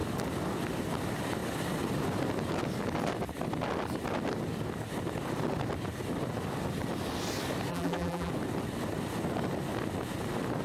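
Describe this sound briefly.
Steady wind noise buffeting the microphone of a camera moving along a road. Three brief higher hisses come and go along the way.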